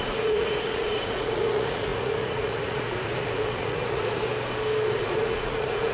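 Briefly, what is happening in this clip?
Vacuum cleaner running steadily: an even motor drone with a constant hum under it.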